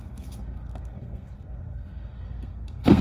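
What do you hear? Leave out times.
A knife slicing open a raw silver mullet on a wooden board, with faint scraping ticks against a steady low background noise.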